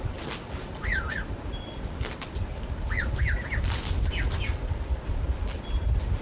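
Female southern cassowary giving its deep bellowing call, low booming that builds from about two seconds in; the call is typically given when another adult cassowary is near. A small bird sings short repeated chirping phrases over it, with a few sharp clicks.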